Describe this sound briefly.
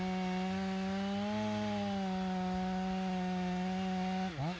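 Stihl MS 500i two-stroke chainsaw cutting into a standing beech trunk at full throttle.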